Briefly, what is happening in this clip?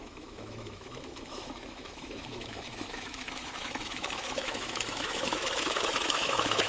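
Water gushing down a narrow channel out of a travertine pool, an even rushing hiss.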